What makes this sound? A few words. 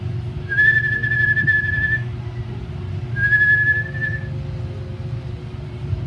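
whistling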